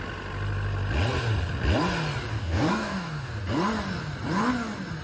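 Benelli SRK 600's 600 cc inline-four engine on its stock exhaust, idling steadily, then blipped through about five quick throttle revs, each rising and falling back, roughly one a second.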